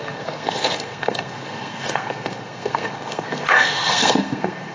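Glass dinnerware being unpacked: packaging rustling and small handling clicks, with a louder clatter and a brief clink about three and a half seconds in.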